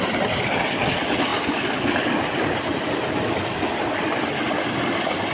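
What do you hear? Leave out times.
Tubewell running.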